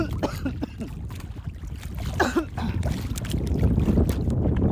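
Wind rumbling on the microphone and choppy water splashing around a small outrigger boat, the rumble growing louder toward the end.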